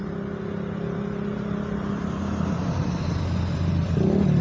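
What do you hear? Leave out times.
Motor vehicles, cars and a truck, driving past on a winding road, their engines and tyres swelling and fading.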